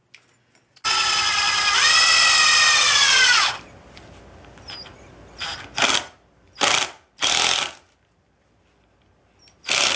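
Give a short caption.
Cordless power tools at work one after another. First a drill with a 3/8 inch bit runs in several short bursts.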